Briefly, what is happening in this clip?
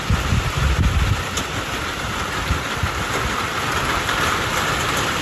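Steady rain falling, hard enough to blow into an open-sided shelter.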